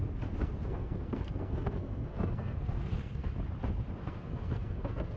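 Windsurf board planing fast over chop: rushing water and spray with irregular slaps of the board on the waves, under heavy wind buffeting on the microphone.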